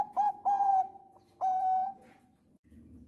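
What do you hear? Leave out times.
Thai-bred zebra dove (perkutut bangkok) singing.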